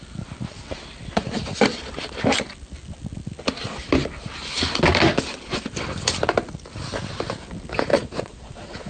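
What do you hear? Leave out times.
Cardboard packaging and paper being handled: irregular knocks, scrapes and rustles as a box is opened and a folded paper leaflet is pulled out.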